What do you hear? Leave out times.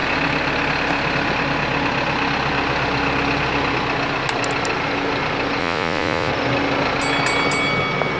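Isuzu NPS 4x4 truck's diesel engine running at low revs as it crawls along a dirt track.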